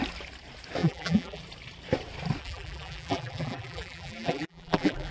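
Wet mud squelching and water sloshing as hands dig and grope through a shallow muddy channel, in a run of short, sudden squelches.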